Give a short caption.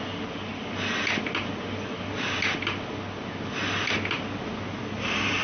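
Front-panel buttons on a Sony CRT television being pressed over and over.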